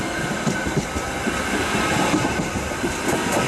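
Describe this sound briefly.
Merseyrail Class 777 electric multiple unit running past along the platform.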